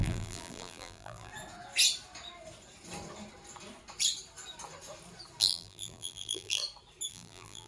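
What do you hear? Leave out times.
Lovebirds giving short, sharp chirps in scattered bursts.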